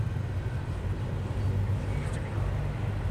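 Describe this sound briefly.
Freight train rolling past: a steady low rumble with rattling from the double-stack container cars.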